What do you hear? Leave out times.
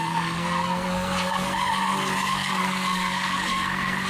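A car heard in two clips.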